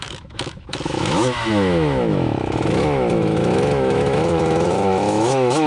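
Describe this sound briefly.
Small dirt bike engine revving up and down over and over as it is ridden.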